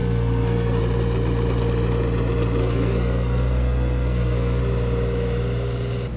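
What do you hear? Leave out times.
An engine running steadily at an even speed.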